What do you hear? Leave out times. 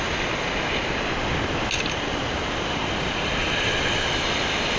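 Steady rush of wind and surf breaking on a shingle beach.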